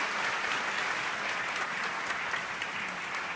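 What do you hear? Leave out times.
Audience applause.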